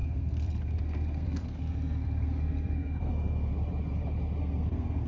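Vehicle engine idling steadily with a deep, even hum.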